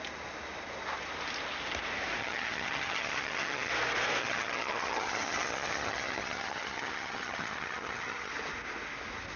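Road traffic: a car passes close by, its rushing tyre and engine noise swelling about three and a half seconds in, dropping in pitch as it goes by, and then easing back into steady traffic noise.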